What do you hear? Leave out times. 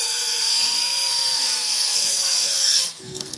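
Angle grinder with an abrasive cut-off disc cutting through a rusted steel circular saw blade.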